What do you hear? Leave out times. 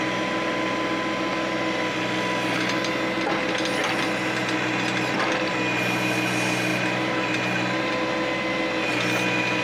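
John Deere 1025R tractor's three-cylinder diesel running steadily at about 2,500 rpm, working the 260B backhoe's hydraulics, with a steady whining hum. A few sharp clicks and knocks come as the bucket works through rocky dirt.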